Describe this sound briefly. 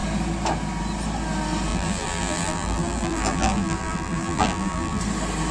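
Diesel engine of a JCB 3DX backhoe loader running steadily as it digs and swings a bucket of soil, with a few sharp knocks.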